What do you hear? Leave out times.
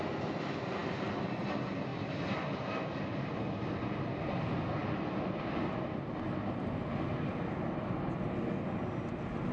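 Airbus A340-600 jet airliner with four Rolls-Royce Trent 500 turbofans climbing away overhead in a banking turn. The engines make a loud, steady jet noise throughout.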